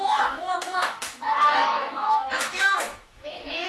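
Children's voices reciting vocabulary words aloud together, with sharp hand claps about a second in and again near three seconds.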